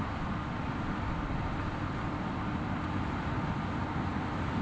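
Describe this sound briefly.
Steady low drone of the Fendt 1050 Vario tractor's engine heard inside its cab.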